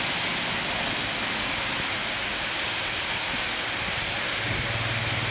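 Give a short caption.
Steady outdoor hiss.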